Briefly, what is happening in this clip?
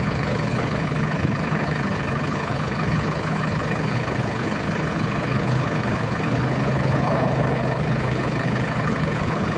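Hino small dump truck's diesel engine idling steadily while the raised dump bed is lowered.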